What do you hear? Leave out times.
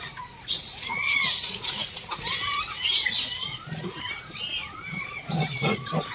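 Rhesus macaques calling: many short chirping calls, each rising and falling in pitch, overlapping one another at a steady pace.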